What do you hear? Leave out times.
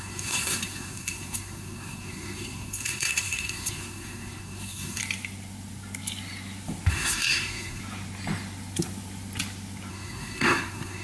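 Kitchen prep handling: dishes and utensils clinking and knocking on a countertop.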